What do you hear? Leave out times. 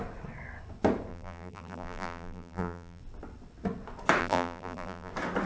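Clicks and scraping from a straightened paper clip being worked into a tanning-bed lamp holder's release slot while the wire is tugged to free it. There are several separate sharp clicks.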